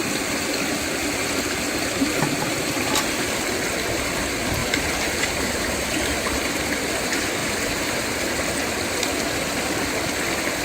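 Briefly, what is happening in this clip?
Steady rush of a nearby stream, with a few light clicks and taps scattered through it.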